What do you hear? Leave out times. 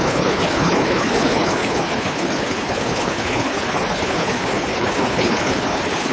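Floodwater torrent rushing downhill, a steady, loud rush of muddy water carrying debris.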